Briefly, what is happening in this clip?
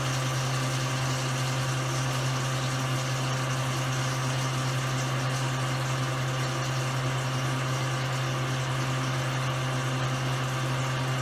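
Steady hum of a running electric motor: a low, unchanging drone with a hiss above it, the same throughout.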